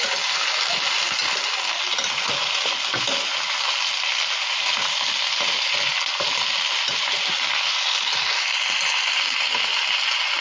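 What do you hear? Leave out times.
Chopped onion sizzling in oil in a steel kadai, stirred with a steel ladle that scrapes and knocks against the pan.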